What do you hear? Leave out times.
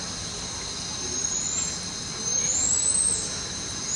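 Steady high-pitched cricket-like chirring.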